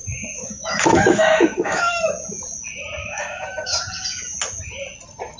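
A rooster crowing once, loudly, about half a second in, followed by softer clucking calls. A single sharp snip of pruning scissors cutting a bonsai branch about four and a half seconds in.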